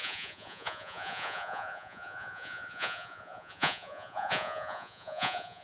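A rooster crowing: one long call of about two seconds, then a few shorter calls, with several sharp crackles and a steady high hiss underneath.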